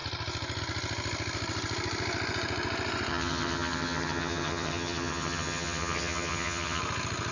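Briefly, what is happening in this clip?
Two-wheel power tiller's single-cylinder diesel engine running steadily under load while tilling dry soil.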